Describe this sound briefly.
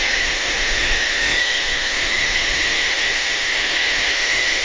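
Snow foam lance on a pressure washer spraying thick foam, set to its maximum: a steady hiss of spray with a high whistle running through it.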